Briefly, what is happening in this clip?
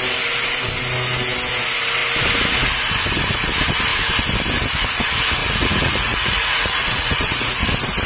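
Electric angle grinder with a sanding disc grinding a steel shovel part clamped in a vise.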